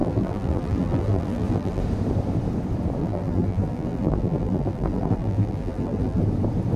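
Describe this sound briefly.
Car driving over a loose stone-chip surface.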